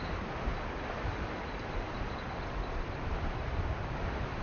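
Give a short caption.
Wind blowing on the microphone, a steady rushing with gusty low buffeting, over the wash of sea waves.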